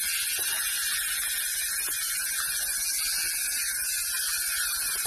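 Steady high-pitched chorus of night insects, an unbroken shrill hiss in two pitch bands that does not change.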